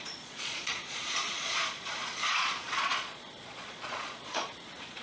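Bicycle repair stand being folded up, its legs loosened and drawn in: faint sliding and rubbing from about half a second in, loudest about two and a half seconds in, and a single sharp click about four and a half seconds in.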